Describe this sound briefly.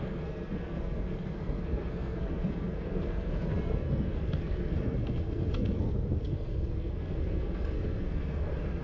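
Wind rumbling on a bicycle-mounted GoPro's microphone while riding, with steady road and tyre noise.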